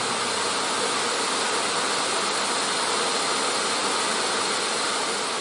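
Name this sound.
laptop fan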